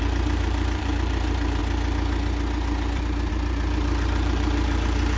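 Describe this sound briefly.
1987 John Deere 310SE backhoe loader's diesel engine idling steadily, heard close to the open engine compartment.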